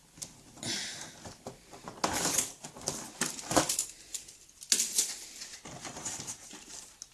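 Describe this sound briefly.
LEGO Technic plastic parts clicking and knocking as a tracked suspension assembly is handled and set down on a table. The clicks are light and irregular.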